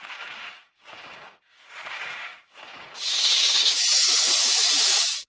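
Cobra hissing: three short, soft hisses, then a loud, long hiss from about two and a half seconds in, and one short sharp hiss just before the end, a snake's threat hiss.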